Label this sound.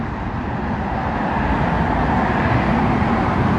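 background noise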